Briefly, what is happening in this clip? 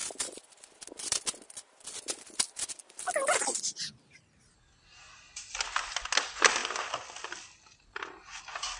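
Plastic spice-sachet packaging and wrapping paper crinkling and rustling, with light clicks, as a bouquet is handled.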